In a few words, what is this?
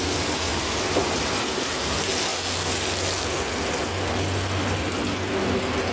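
kitchen ambience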